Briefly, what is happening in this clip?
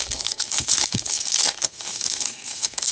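Plastic trading-card pack wrapper crinkling and tearing as it is ripped open by hand.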